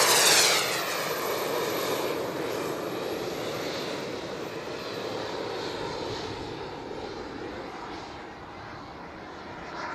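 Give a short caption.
Jet turbines of two large-scale RC BAE Hawk models in Red Arrows livery, running at take-off power in a formation take-off.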